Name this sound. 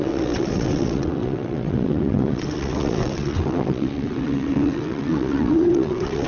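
engine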